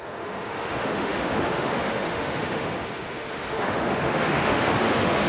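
Sea surf: small waves breaking and washing up a sandy shore, swelling twice.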